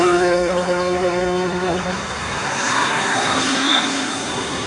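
A vehicle engine running with a steady drone. Its pitch falls slightly at the start, and about two and a half seconds in it shifts to a different steady tone.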